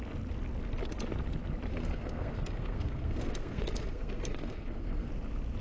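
Wind buffeting a handlebar-mounted camera's microphone while a mountain bike is ridden over a dirt trail. The wind rumble runs under a scatter of sharp clicks and rattles from the bike jolting over bumps.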